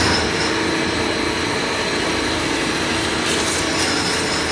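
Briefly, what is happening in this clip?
CNC metal spinning lathe running, its forming roller pressing a spinning sheet-metal disc over a mandrel into a bell shape.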